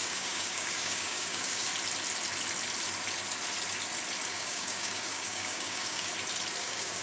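Potato chunks frying in hot oil in a kadai: a steady, dense sizzle with fine crackling throughout.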